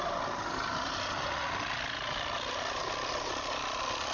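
Cordless reciprocating saw running steadily as its blade cuts through rusty steel pipe.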